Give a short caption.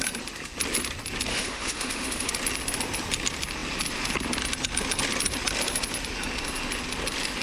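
Mountain bike riding a rough trail: the chain and frame rattle and clatter over rocks and bumps.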